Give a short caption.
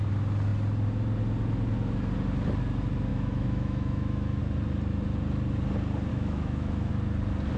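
Can-Am Outlander ATV engine running steadily as it is ridden along at an even pace, heard close up from the handlebars.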